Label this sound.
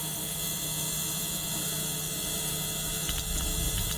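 ultrasonic cleaner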